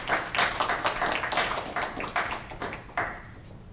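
Audience applauding, the claps dense at first and dying away about three seconds in.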